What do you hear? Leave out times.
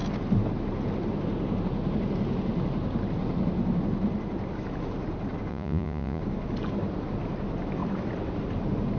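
Steady wind and water noise around a small open fishing skiff at sea.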